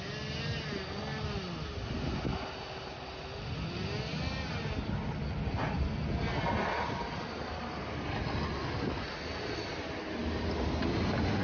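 Snow-removal vehicle engine running, its pitch rising and falling repeatedly as it revs, with a few sharp knocks. The engine grows louder near the end.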